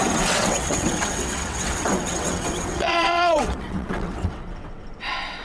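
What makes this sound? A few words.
moving truck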